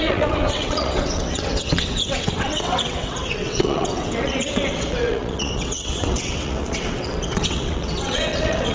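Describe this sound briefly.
Basketball practice game in a large gymnasium: players' voices calling out, mixed with a basketball bouncing on the wooden court and short sharp knocks, all echoing through the hall.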